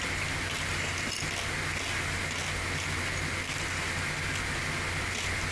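Room tone through a desk microphone: a steady faint hiss with a low electrical hum, broken by a few soft clicks.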